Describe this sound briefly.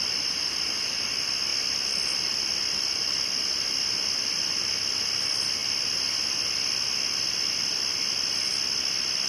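Late-summer night insect chorus of crickets: a steady, unbroken high-pitched trilling.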